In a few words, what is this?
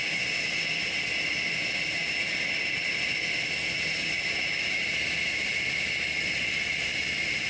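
turboprop engine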